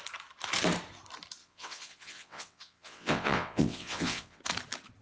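Clear plastic packaging being handled, crinkling and cracking in sharp bursts: one loud crack about a second in, then a cluster of crinkles and cracks between about three and five seconds.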